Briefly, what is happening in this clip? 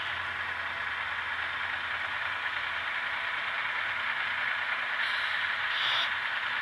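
N-scale model train running past: the locomotives' small motors and the wheels on the track make a steady whirring hiss that grows louder as the train nears, with a few brief clicks.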